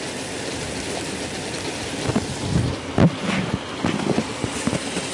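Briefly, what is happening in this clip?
Rain falling steadily, an even hiss.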